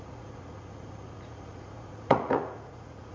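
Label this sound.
glass bottle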